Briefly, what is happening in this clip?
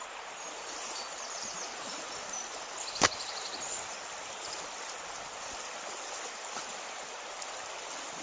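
A shallow rocky stream running over stones, a steady rush of water.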